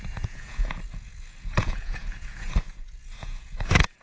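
Mountain bike rolling fast over packed dirt: a steady low rumble of wind and tyre noise on the camera's mic, with sharp knocks and rattles as the bike hits bumps, the loudest near the end, after which the sound briefly drops out.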